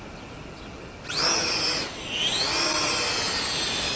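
Helicute H818HW Hero toy quadcopter's four small motors and propellers spinning up for takeoff. A high-pitched whine rises about a second in, dips briefly, then climbs again and holds steady.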